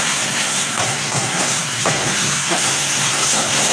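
Chopped tomatoes and tomato paste sizzling steadily in a metal pan while a wooden spoon stirs them, with a few light clicks of the spoon against the pan.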